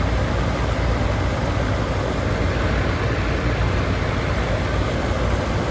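Attic exhaust fan running in a wall-mounted frame: a steady rush of air over a strong low hum.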